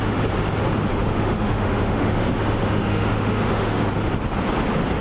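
Wind rushing over the microphone on a motorcycle ridden at road speed, with the engine's steady low hum underneath.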